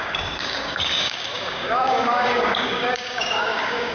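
Table tennis balls clicking on tables and bats, many scattered irregular hits, each with a short high ping.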